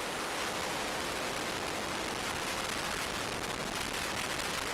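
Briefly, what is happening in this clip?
Racing go-kart engine running hard at speed, heard from an onboard camera and largely buried in loud, steady wind rush on the microphone.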